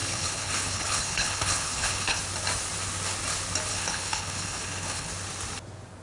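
Bean sprouts and fish cake sizzling in a nonstick wok over medium heat while being tossed with wooden chopsticks, with scattered light clicks as the chopsticks strike the pan. The sizzling drops away suddenly near the end.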